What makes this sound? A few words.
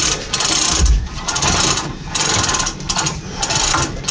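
chain hoist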